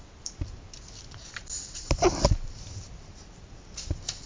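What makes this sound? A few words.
handling noise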